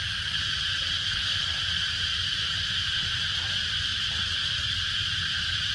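Steady, unbroken high drone of insects in the trees, with a low rumble beneath it.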